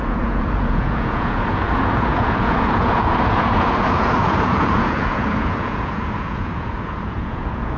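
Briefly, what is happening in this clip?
Road traffic.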